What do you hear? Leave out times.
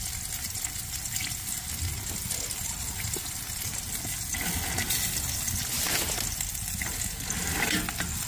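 Hot juices sizzling in the roasting tray of a whole chicken just out of a wood-stove oven, a steady soft hiss.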